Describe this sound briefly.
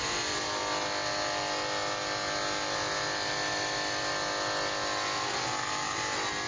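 Electric grooming clippers running with a steady buzz.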